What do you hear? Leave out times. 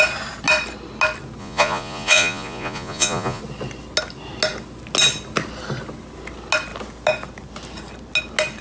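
A utensil clinking against the side of a mixing bowl as a creamy ice cream base is stirred by hand.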